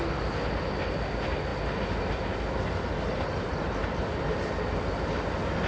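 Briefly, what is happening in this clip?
EMD GP38-2 and GP39 diesel locomotives running steadily as they pull a cut of hopper cars at slow switching speed, with the cars' wheels rolling over the yard track.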